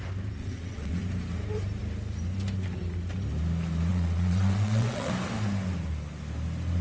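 Lifted Jeep TJ's engine working as it crawls up a sandstone ledge, the revs rising to their peak about four and a half seconds in and then easing back. A brief rush of noise comes with the peak.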